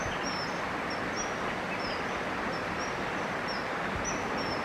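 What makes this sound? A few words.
bird chirps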